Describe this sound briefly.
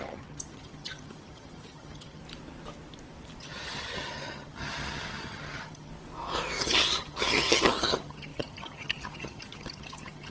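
Close-miked eating of spicy beef soup with rice: steady chewing and wet mouth clicks.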